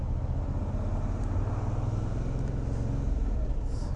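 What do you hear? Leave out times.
Suzuki V-Strom motorcycle engine running as it is ridden slowly through town streets, heard from the rider's seat along with road and wind noise.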